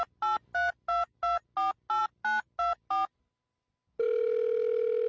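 Touch-tone phone keypad beeps: ten digits dialed in quick succession, about three a second, followed about a second later by a steady ringing tone on the line.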